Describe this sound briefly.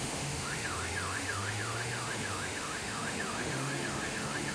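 Heavy rain pouring with a steady hiss while a car alarm cycles through its tone patterns: quick chirps, a run of falling sweeps, a fast up-and-down warble.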